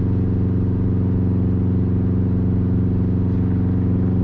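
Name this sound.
car engine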